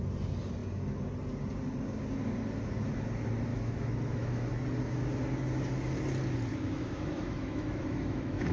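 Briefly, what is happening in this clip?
Cabin noise of a moving Suzuki XL7: the 1.5-litre four-cylinder engine's steady hum under a rumble of tyres on the road.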